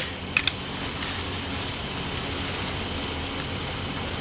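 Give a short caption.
Steady low hum of an idling engine.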